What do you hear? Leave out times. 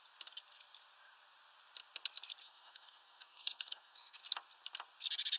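Small birds at a sunflower-seed feeder, great tits and a European goldfinch, make scattered sharp clicks and taps as they peck and crack seeds on the feeder tray.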